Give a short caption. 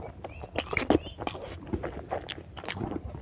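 Close-up eating sounds from a person chewing rice with fried fish and pork eaten by hand: steady chewing, lip smacking and many short wet clicks.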